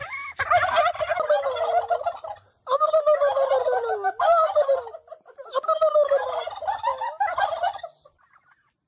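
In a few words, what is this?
lion and turkey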